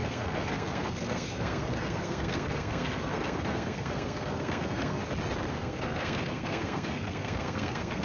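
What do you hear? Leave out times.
A passenger train runs at speed, heard from an open window: a loud, steady rush of wind and running noise with scattered faint clicks from the wheels.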